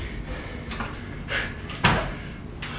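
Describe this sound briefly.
A man breathing hard through a set of push-ups.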